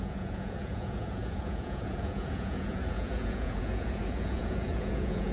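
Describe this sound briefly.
Canadian National diesel freight locomotives approaching and passing, a steady low engine rumble that grows louder as they come close.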